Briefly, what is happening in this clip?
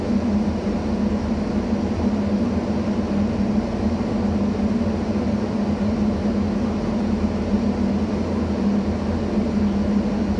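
A standing ČD class 640 RegioPanter electric multiple unit humming steadily.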